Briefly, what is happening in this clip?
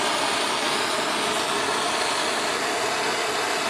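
Handheld refillable butane torch burning with a blue jet flame: an even rushing hiss that holds a steady level, its butane already warmed by an earlier start that morning so the flame does not fluctuate.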